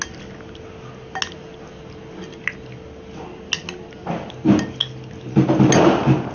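Spoon clicking now and then against a glass bowl, then wet squelching as raw prawns are mixed by hand and spoon with curd and spice paste, loudest over the last few seconds.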